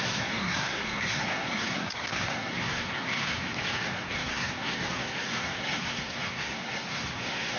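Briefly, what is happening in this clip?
Freight train of covered hoppers and boxcars rolling past close by, a steady rumble of steel wheels on rail.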